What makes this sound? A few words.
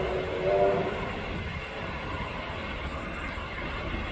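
train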